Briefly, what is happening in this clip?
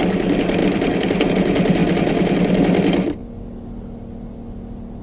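Old electric sewing machine running at speed, its needle stitching through thick fabric with a rapid, even rhythm.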